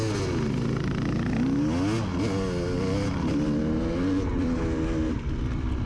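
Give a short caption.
Off-road dirt bike engine under way, heard from a helmet-mounted camera on the rider. The revs rise and fall over and over as the bike accelerates and shifts along the trail.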